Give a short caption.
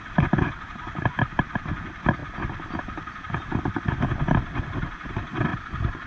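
ATV running at low speed over a bumpy dirt track, its engine a steady hum under frequent irregular knocks and rattles from the jolts.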